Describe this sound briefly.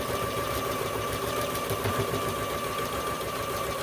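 Electric domestic sewing machine stitching a seam at a steady speed.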